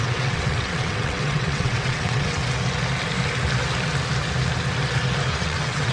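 Steady hiss with a low hum underneath: kitchen background noise while vegetables are turned over in a cast-iron pan, without any distinct scrapes or knocks.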